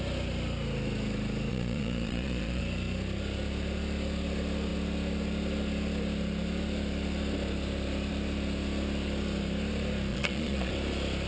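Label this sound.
ATV engine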